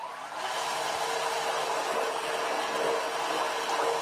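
Small electric motor of an RC model boat driving a 3D-printed three-blade propeller (25 mm diameter, 28 mm pitch) underwater at a steady test throttle: a quick rise in pitch at the start, then a steady whine over a rushing churn, drawing about 4.3 A for about 144 g of thrust.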